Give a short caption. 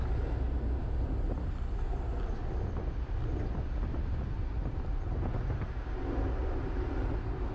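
Inside a moving truck's cab at highway speed: the engine's steady low drone under road and tyre noise.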